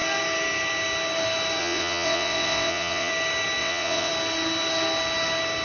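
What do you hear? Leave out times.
CNC router spindle running steadily as it carves a design into a wooden board, giving a constant high-pitched whine with several held tones over a steady hiss of cutting and machine noise.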